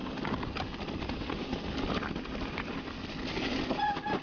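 Mountain bike descending a muddy, rocky forest trail at speed: a steady rushing noise of tyres on mud and stones, with many small clatters from the bike. A brief squeal comes about four seconds in.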